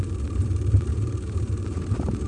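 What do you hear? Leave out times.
Wind buffeting the microphone of a camera riding on a moving bicycle, a loud, gusty low rumble mixed with tyre noise on the road.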